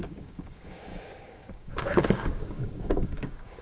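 Rustling and handling noise as the fabric curtains over a camper van's door are pushed aside, with a few sharp knocks about two seconds in and again a second later.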